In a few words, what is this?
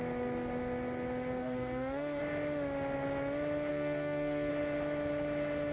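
model airplane motor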